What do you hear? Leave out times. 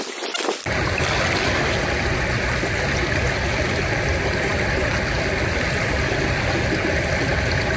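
Mountain creek water rushing steadily.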